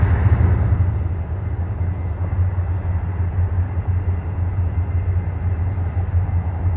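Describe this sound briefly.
Norfolk Southern diesel freight locomotives approaching at slow speed.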